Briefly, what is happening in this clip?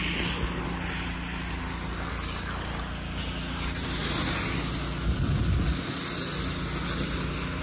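A truck engine runs steadily under the hiss of a fire hose spraying water.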